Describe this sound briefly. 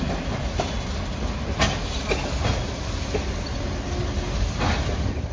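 Passenger coaches of an arriving train rolling past, their wheels running with a steady low rumble and clicking irregularly over the rail joints.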